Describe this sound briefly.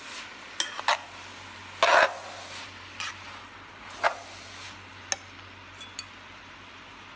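Yellow noodles and greens sizzling in a pan while metal tongs toss them.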